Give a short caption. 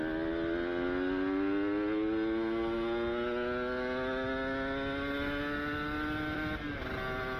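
Kawasaki Ninja RR two-stroke single-cylinder engine with an ABRT20 aftermarket exhaust, heard from on board while riding.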